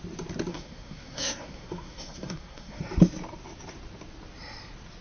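Handling noises from a hand moving a plastic Stikbot figure and its tissue-paper blanket on a toy-brick bed: light scratching and rustling, with one sharp click a little past three seconds in.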